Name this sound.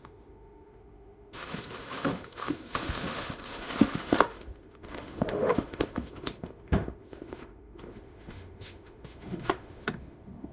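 packaging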